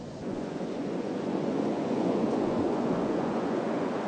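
Ocean surf breaking and washing up a sandy beach: a steady rushing noise that jumps up about half a second in and swells toward the middle.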